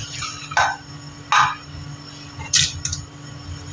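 A few faint, short ticks spaced about a second apart from the pot of boiling chicken stock, over a low steady hum.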